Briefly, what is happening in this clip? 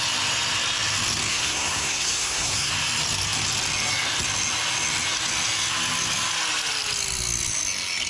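Corded angle grinder running at speed, its disc grinding the steel of a trailer's jacking beam. The motor whine dips in pitch a few times as the disc is pressed harder into the metal.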